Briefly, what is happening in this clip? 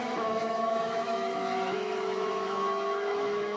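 A 2016 Formula 1 car's turbocharged 1.6-litre V6 running hard past the grandstand.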